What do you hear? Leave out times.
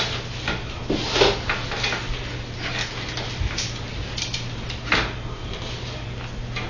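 Scattered clicks and light knocks of a Scott Scale mountain bike's front wheel and fork being handled as the wheel is fitted into the fork.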